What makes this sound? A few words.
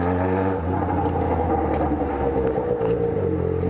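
motorcycle engine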